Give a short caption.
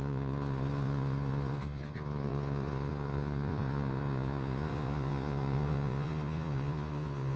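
Small motorcycle engine running steadily while riding, a continuous low hum with a few short knocks.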